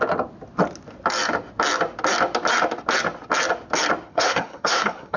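Hand socket ratchet clicking in short strokes, about three a second, as it drives a screw that cuts its own thread into an unthreaded hole in a plastic headlight lens.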